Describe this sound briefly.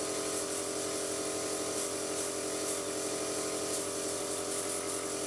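Airbrush compressor running with a steady hum while a Badger 200 single-action airbrush hisses air and paint.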